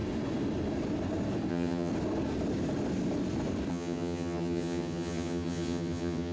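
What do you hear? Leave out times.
Tank cars of a freight train rolling past at low speed: a steady rumble of steel wheels on the rails.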